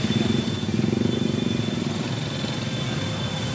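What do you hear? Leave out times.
Motorcycle engines running close by, several at once.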